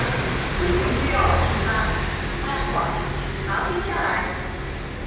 Xīnzhuāng Rd, New Taipei City - dance